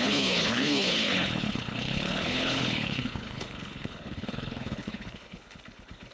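Dirt bike engine revved hard twice, pitch sweeping up and down, then sagging to a lower labouring note as the bike goes into brush. Near the end it dies down to slow, separate firing pulses and fades out as the engine stops.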